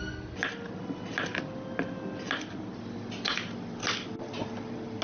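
Kitchen knife slicing a bell pepper on a wooden cutting board: about ten sharp, irregular taps of the blade striking the board.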